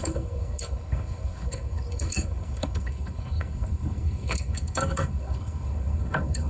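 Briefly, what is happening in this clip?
Scattered light metallic clicks and clinks of a hand wrench and other hand tools against the steel pin and bracket of a hydraulic cylinder pivot, coming irregularly a few at a time with gaps between.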